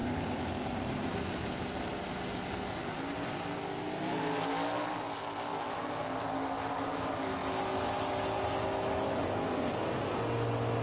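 Drag race cars launching off the starting line: engines running, a loud burst as they leave about four seconds in, then engine notes rising through the gears as the cars pull away down the strip. A steady engine drone comes in near the end.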